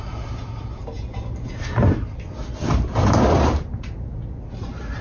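A Kawasaki Ninja 1000's rear tire and rim being handled by hand while the tire is worked off the wheel. There is a short knock about two seconds in, then a longer rubbing scrape of rubber against the rim about a second later.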